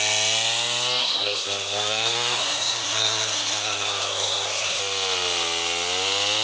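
Two-stroke chainsaw engine running steadily. Its pitch wavers up and down and dips briefly about one and a half seconds in.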